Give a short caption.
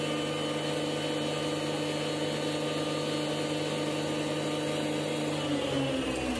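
Electric turmeric grinding machine running steadily.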